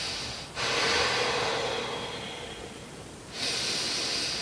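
A woman breathing slowly and audibly through a held exercise pose: long, soft breaths, one ending just under a second in, a longer one fading out over the next two seconds, and another starting about three and a half seconds in.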